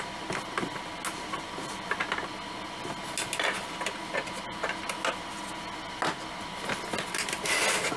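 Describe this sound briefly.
Hands handling and turning plastic model kit parts on a cutting mat while a small paintbrush is worked over them.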